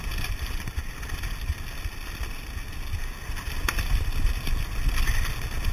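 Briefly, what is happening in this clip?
Mountain bike running fast down a loose stone track: a steady rumble of tyres on gravel with wind buffeting the microphone, broken by sharp knocks and rattles as the bike strikes stones.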